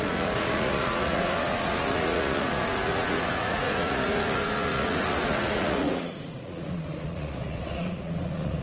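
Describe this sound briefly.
383 small-block Chevy stroker V8 with a hydraulic roller cam and Holley carburetor running on an engine dyno. It idles.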